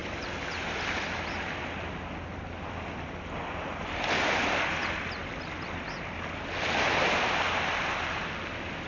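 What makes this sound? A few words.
waves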